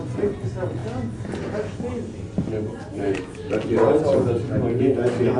herne-horsthausen - an der stadtgrenze
an der stadtgrenze
18 December 2009, 20:35